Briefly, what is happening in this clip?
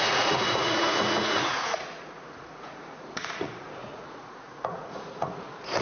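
Cordless drill-driver running, backing screws out of a wall-mount inverter's metal cover.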